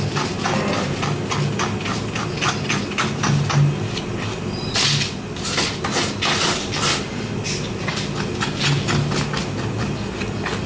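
Rapid, irregular scraping strokes as singed hair and charred skin are scraped off a goat's trotter, with one louder sharp stroke about five seconds in, over a steady low hum.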